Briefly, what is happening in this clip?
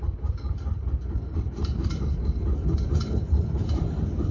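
Small narrow-gauge locomotive moving slowly along the track toward the listener.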